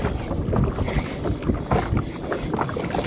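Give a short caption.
Water lapping and slapping against the hull of a small wooden outrigger boat, with wind buffeting the microphone and many short sharp knocks throughout.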